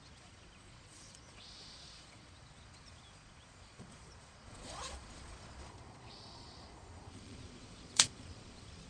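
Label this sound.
ambience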